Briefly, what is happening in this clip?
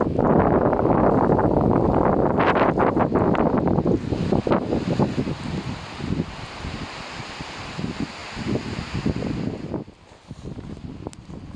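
Snowstorm wind buffeting a mobile phone's microphone in gusts, loud throughout.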